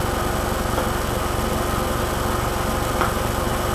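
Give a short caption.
A steady machine-like hum and hiss, with four short, faint clicks spaced irregularly through it.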